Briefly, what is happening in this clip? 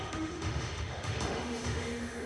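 Volleyball rally in a large, echoing gym: repeated thuds of the ball being struck by players' hands and arms and bouncing on the court floor, over a steady background of players' calls and chatter.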